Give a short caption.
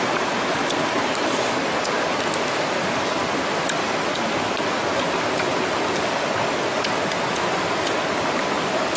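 Stream water rushing steadily over rocks.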